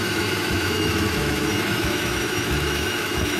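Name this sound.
drill press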